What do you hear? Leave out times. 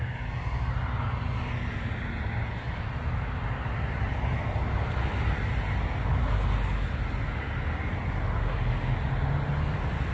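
Steady low rumble of engines and road traffic.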